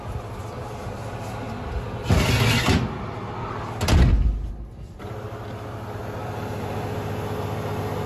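Oven door and metal oven rack being handled as bread on parchment goes into the oven: a scraping slide about two seconds in, then a sharp metal clunk about four seconds in, over a steady low hum.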